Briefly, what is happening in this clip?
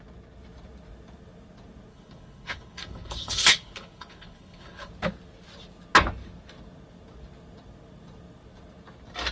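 Pallet-wood boards being handled and laid on a wooden counter: a dozen or so sharp knocks and clatters of wood on wood, with a few brief scrapes of boards sliding, over a faint steady hum.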